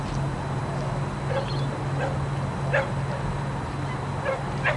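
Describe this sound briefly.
A dog barking faintly.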